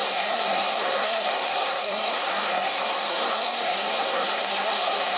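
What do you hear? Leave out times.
JET JWL-1443 wood lathe running, its motor a steady hum under the scraping and hissing of a gouge cutting a spinning silverberry blank.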